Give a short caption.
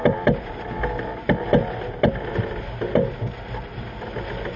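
Sigma 33 racing yacht sailing hard upwind, heeled over: water rushing and splashing along the hull with wind buffeting the microphone, and frequent short thuds and knocks as the boat slams into waves.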